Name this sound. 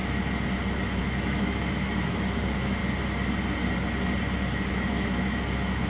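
hum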